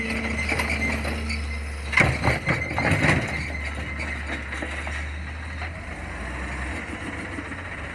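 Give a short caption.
CNG Autocar Xpeditor garbage truck with a Heil Rapid Rail automated side-loader at work: a steady low engine and hydraulic drone, with knocks and clatters as the arm dumps a cart.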